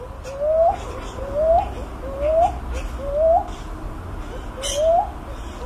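Philippine cuckoo-dove (Macropygia tenuirostris) calling: a series of five rising coos, each a short soft note followed by an upswept whoop, repeated about once a second with one longer pause. A single sharp click comes about five seconds in.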